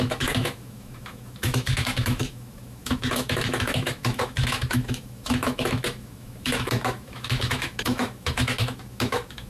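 Computer keyboard keys being typed in quick bursts of clicks with short pauses between them, as lines of assembly code are entered.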